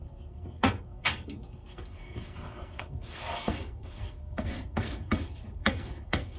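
Paintbrush working acrylic paint: soft rubbing strokes and a series of light taps and clicks, which come more often in the second half.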